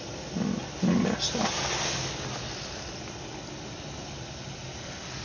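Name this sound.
rifle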